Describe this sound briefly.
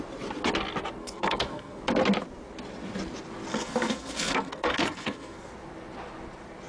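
Knocks and rattles of wood and metal as an antique Singer hand-crank sewing machine and its wooden carrying cover are handled.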